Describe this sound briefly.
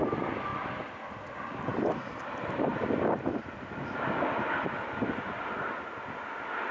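Airbus A350-1000's two Rolls-Royce Trent XWB-97 turbofans: steady jet engine noise as the airliner passes low overhead, swelling and easing in loudness with a few louder rumbling surges.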